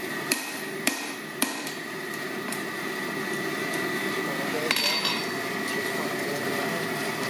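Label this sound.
hammer on anvil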